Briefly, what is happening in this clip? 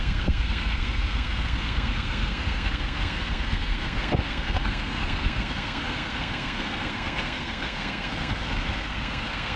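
Steady rush of fast, churning river water, with wind rumbling on the microphone. A few sharp knocks stand out.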